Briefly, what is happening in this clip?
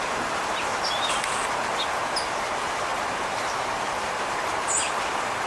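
Small songbirds calling: scattered sharp high chips and a few short, quick runs of repeated notes, over steady outdoor background noise.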